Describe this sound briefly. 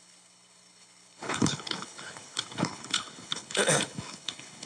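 Applause cuts off with a click, leaving a faint electrical mains hum.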